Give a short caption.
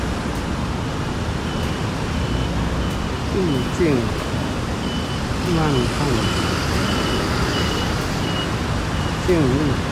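Steady road traffic at a busy city intersection, with cars, a bus and scooters passing.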